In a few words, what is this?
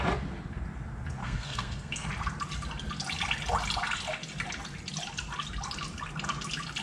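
coolant draining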